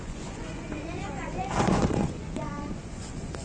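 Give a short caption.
A horse feeding at a wooden trough in a wooden stall, with sharp knocks against the boards.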